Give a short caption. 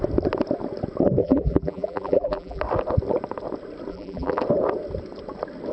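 Muffled underwater water noise picked up by a snorkeler's camera.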